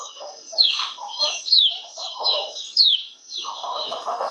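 Female kecial kuning, a yellow white-eye, giving fast, repeated high 'ciak ciak' calls: short sharp notes several times a second, broken by lower chattering bursts, the loudest near the end. These are the female calls that keepers play to bring males into breeding condition and get them singing.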